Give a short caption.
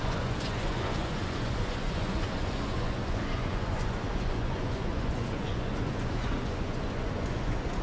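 Busy city street ambience: a steady low rumble of traffic with the indistinct chatter of passers-by.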